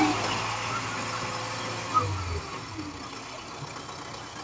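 Kubota tractor's diesel engine running as it sits stuck in the mud, easing off from a loud rev at the start; its low hum drops away about two and a half seconds in, leaving a quieter run.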